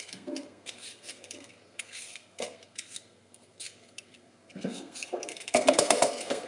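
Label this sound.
vegetable peeler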